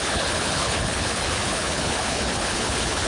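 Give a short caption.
Iguazu Falls' waterfalls and the river below them: a steady, even rush of falling water.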